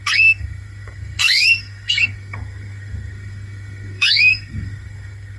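Domestic canaries calling: four loud, upward-sweeping whistled call notes, irregularly spaced, over a low steady hum.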